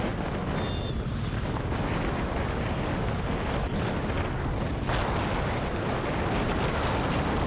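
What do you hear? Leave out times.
Wind rushing over the microphone of a GoPro mounted on a moving motorcycle: a loud, steady noise, with the motorcycle's running and road noise mixed in beneath it.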